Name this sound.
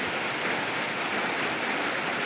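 rain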